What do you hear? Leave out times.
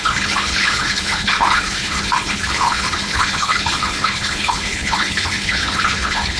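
Aquarium water trickling and bubbling, with many small irregular splashes over a steady low hum.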